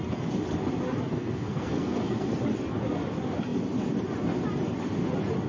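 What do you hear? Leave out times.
A Mumbai EMU local train running at speed, heard from the open doorway of a coach: a loud, steady rumble of wheels on the rails with occasional clicks as the wheels cross rail joints and points.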